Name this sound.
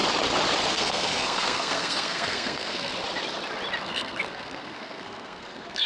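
flowing water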